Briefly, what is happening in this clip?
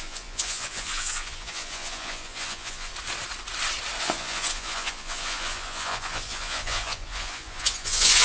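Aluminium foil and paper towels crinkling as they are handled.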